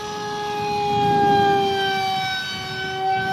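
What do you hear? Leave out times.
Electric motor and 6x4 prop of an RC Powers Eurofighter foam jet whining as the plane flies, on a Grayson Super Megajet v2 motor and a 4S battery.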